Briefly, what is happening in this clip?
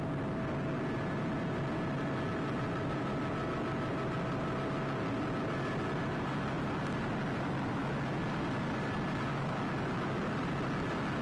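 Helicopter in flight heard from inside the cabin.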